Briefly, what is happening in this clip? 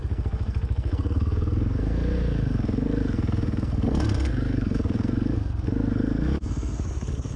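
KTM enduro motorcycle engine running as the bike rides a dirt trail, heard from on the bike.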